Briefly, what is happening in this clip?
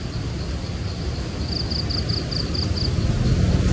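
Forest ambience: a steady high insect drone.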